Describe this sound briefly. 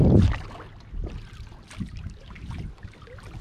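Water sloshing and lapping against the hull of a small outrigger boat.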